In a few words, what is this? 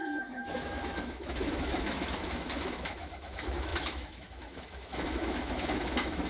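pigeon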